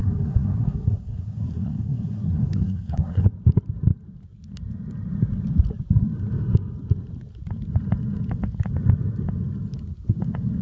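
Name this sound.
underwater water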